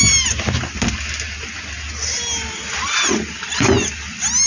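Young kittens mewing repeatedly: about five short, high mews that rise and fall in pitch.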